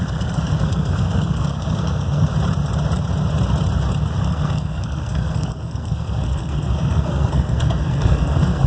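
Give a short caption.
Engine of a century-old, pre-WWI race car idling with a steady, loud low rumble.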